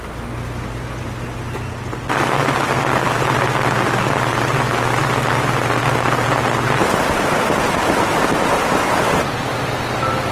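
Rain falling steadily, a dense patter of drops that starts suddenly about two seconds in and drops to a lighter level near the end.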